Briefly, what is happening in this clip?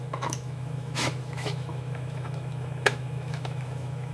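Handling noise from a plastic charger brick and its cable being turned over and plugged in: a few sharp clicks and knocks.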